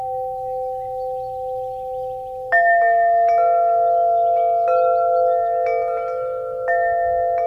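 Bell-like chime tones: two notes hold and ring, then about three seconds in a cluster of new notes is struck and rings on, with further single notes struck every second or so. Faint bird chirps sound in the background early on.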